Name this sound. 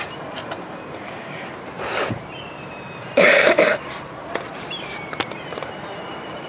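cough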